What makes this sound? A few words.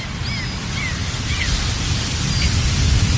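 seagull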